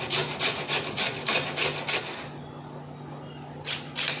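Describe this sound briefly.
Beetroot being grated on a flat handheld metal grater.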